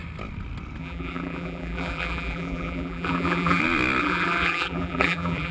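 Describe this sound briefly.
Motocross dirt bike engine revving hard and backing off repeatedly as it is ridden around a track, its pitch rising and falling with each burst of throttle, over steady rushing wind noise. A few sharp knocks cut through now and then.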